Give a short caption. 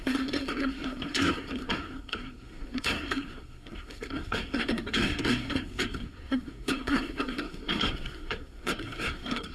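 Metal hand tools (pliers, locking pliers and a wrench) working on a furnace gas valve's pipe fitting, with irregular clicks, knocks and scrapes of steel on steel as the valve is loosened from the gas manifold.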